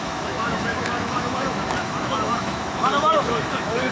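Rugby players' voices calling out across an open training field, faint and overlapping, with a louder call about two and a half seconds in. A single sharp smack at the very start.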